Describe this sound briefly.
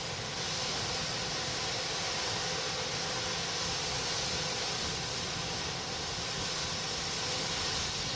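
Bombardier Global Express business jet standing with its engines idling: a steady drone with a few held tones over a low rumble.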